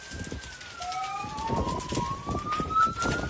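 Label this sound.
siren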